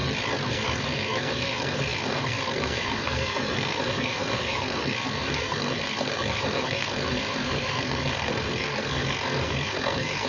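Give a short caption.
BayGen Freeplay wind-up radio's crank handle being turned over and over, winding the internal mainspring through its gears: a steady, rapid mechanical clicking and whirring.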